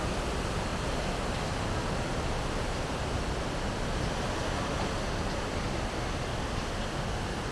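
Wind buffeting the microphone: a steady low rumble with a hiss over it and no distinct tones.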